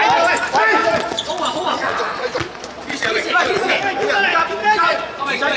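Players shouting and calling to each other on a hard-surfaced court, with sharp thuds of a football being kicked, the loudest about three and a half seconds in.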